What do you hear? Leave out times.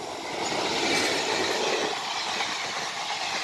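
ALCO diesel locomotive hauling a passenger express passes at speed.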